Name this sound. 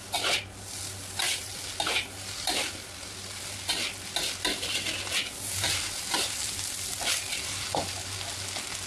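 wok stir-frying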